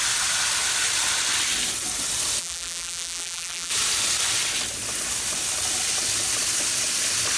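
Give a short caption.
Garden hose shower nozzle spraying water onto coarse gritty soil in plastic nursery pots: a steady hiss. The freshly potted trees are being watered in, the water flushing fine dust out of the soil until the drainage runs clear.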